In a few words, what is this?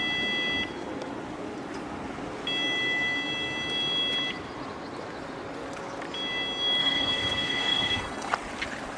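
warning buzzer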